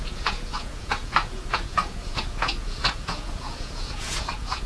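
Diabolo spun up by the string from two hand sticks, giving a faint run of quick ticks, about three or four a second, as the string works on the axle.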